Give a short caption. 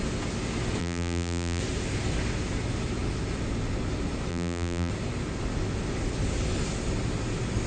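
Mitsubishi Fuso Fighter truck's diesel engine running steadily while driving, with tyre noise on a wet road, heard from inside the cab.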